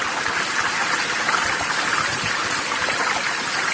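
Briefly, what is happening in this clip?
Stream water flowing steadily in an even, unbroken rush.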